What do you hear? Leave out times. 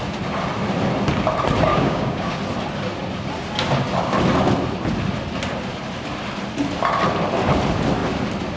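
Bowling alley din: bowling balls rolling down the lanes with a steady rumble and pins crashing several times as balls hit them across the lanes.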